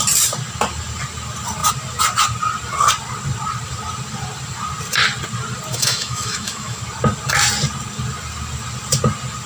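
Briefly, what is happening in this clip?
Kitchen knife slicing a red bell pepper on a wooden chopping board: irregular taps and knocks of the blade striking the board, a few of them sharper and louder.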